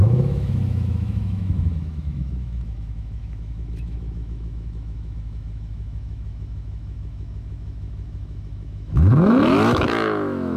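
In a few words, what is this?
car engine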